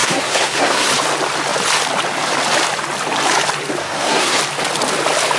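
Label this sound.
water splashing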